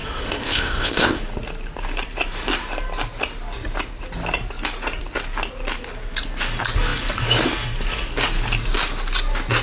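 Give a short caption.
Crunching and chewing of a crispy fried chicken spring roll.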